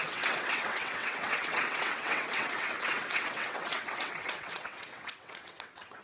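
A small audience applauding, starting all at once and thinning out toward the end into a few scattered claps.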